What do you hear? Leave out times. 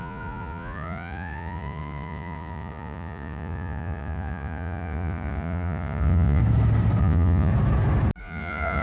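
FDNY fire engine siren wailing: the tone slowly falls in pitch and is pushed sharply back up again and again, over the rumble of a heavy truck engine.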